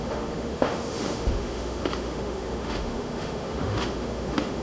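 Biting into and chewing a crunchy kosher dill pickle spear: a run of short, crisp crunches every half second or so.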